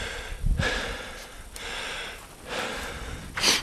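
A man breathing heavily close to the microphone, several breaths in a row with a sharp one near the end, and a low thump about a second in.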